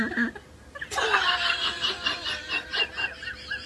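A person laughing in a run of short, quick pulses, about five a second, starting about a second in and trailing off.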